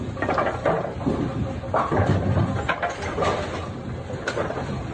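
Brunswick A2 bowling pinsetters running: a steady low hum of the machinery with irregular metallic knocks and clatter.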